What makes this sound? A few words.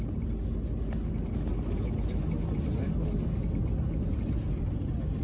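airliner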